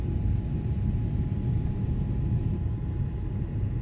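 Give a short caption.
Airliner cabin noise on the approach to landing: the steady deep rumble of the engines and the rushing air.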